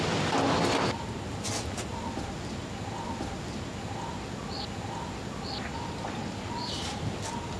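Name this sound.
spoon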